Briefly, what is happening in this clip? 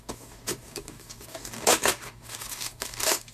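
Foil wrappers of Panini Illusions football card packs crinkling and tearing as they are ripped open, with irregular sharp crackles and clicks of handling throughout.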